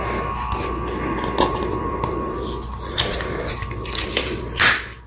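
Hands handling a new deck of oracle cards and working at the paper band around it: quiet rustling of card and paper with a few sharp clicks, the loudest about a second before the end.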